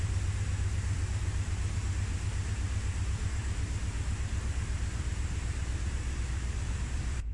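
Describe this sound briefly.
A narrowboat's diesel engine running steadily with a deep low throb.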